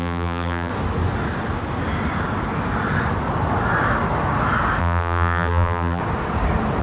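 Harsh bird calls, about five in a row roughly a second apart, over a steady low outdoor rumble.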